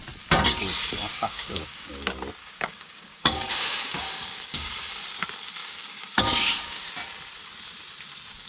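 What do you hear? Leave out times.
Chicken wings frying in hot oil in a steel wok, sizzling, while a metal spatula scrapes and clinks against the wok as the pieces are scooped out.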